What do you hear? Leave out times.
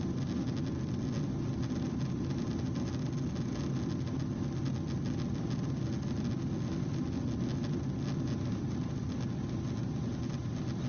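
Steady, loud cabin noise of a Boeing 777-300ER climbing after takeoff, heard inside the cabin: the deep, even rumble of its GE90-115B engines and the airflow.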